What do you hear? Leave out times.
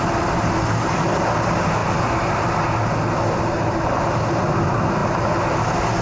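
Steady, loud rush of freefall airflow buffeting the microphone of a camera flying alongside wingsuit flyers.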